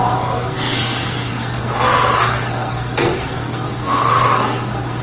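A man breathing hard in ice-cold water: three or four loud, short breaths through nose and mouth, and a single sharp click about three seconds in, over a steady low hum.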